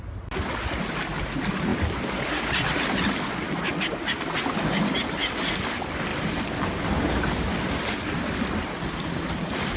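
Wind noise on the microphone over choppy lake water, with gulls calling in short cries, most of them between about two and a half and four and a half seconds in.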